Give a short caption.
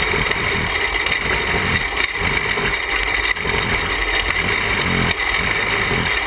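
Caged dirt kart's engine running, picked up on board, steady for the first part.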